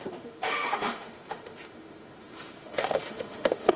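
Clear plastic lids handled and pressed onto disposable takeaway bowls: a crinkling rustle about half a second in, then a run of sharp clicks near the end.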